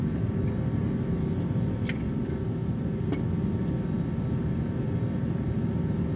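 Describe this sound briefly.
Airliner cabin noise from a window seat: the jet engines running steadily as the plane taxis, a constant hum with a few faint steady tones above it.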